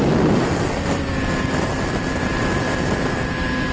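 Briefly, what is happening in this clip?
Electric motor and pusher propeller of a Quanum Observer FPV plane droning at a steady pitch, heard from the onboard camera, with wind rushing over the airframe.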